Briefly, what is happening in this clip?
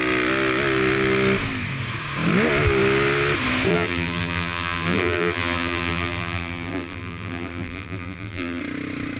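Motocross machine's engine heard from on board, revving up through the gears and falling back over and over as it is ridden round a dirt track.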